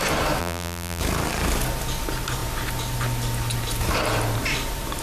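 Senegal parrot soaking a hard piece of bread in its plastic water dish: several short rustling, dabbling noises from the bill working the bread in the water, with a low steady hum in the middle.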